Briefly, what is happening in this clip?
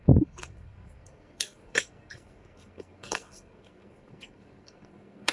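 Close-up eating sounds: chewing and mouth smacks mixed with scattered sharp clicks of a spoon and fingers against stainless steel bowls and a plate.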